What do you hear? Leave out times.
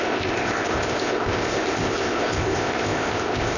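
Sticky-rice cakes deep-frying in a pan of hot oil: a steady sizzle with fine crackles throughout.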